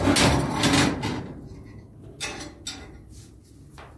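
Round cast-iron hob lid of a wood-burning kitchen stove slid back over the firebox opening with a lid-lifter hook, a loud metal-on-metal scrape lasting about a second, followed by two lighter knocks.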